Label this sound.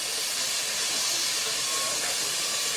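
steam roller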